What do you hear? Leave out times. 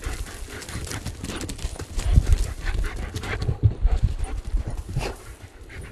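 German shepherd dog eating a treat: quick wet chewing and smacking clicks with panting.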